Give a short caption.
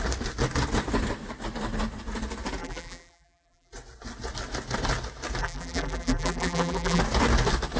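Rapid, irregular clicking and pattering.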